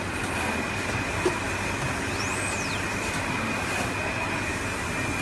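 Roll-to-roll screen printing machine running through its print cycle: a steady mechanical hum with a constant high tone, and a high whine that rises and falls about every three and a half seconds as the squeegee carriage and web feed stroke.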